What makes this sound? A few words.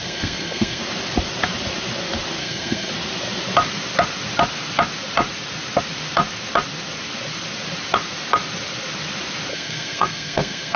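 wood knocking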